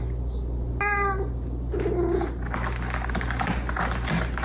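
Domestic cat giving a short meow about a second in, then a run of quick, irregular scratching clicks of claws on a corrugated cardboard scratcher pad.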